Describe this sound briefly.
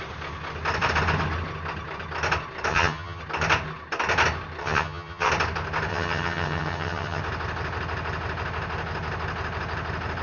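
Ford F550's 7.3 Powerstroke turbo-diesel V8 running just after a cold start.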